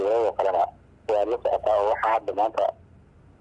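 Speech only: a man talking in Somali, with a short pause about halfway through.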